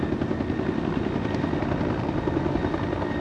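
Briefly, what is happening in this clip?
An engine running steadily, with a fast, even chopping pulse and no pauses.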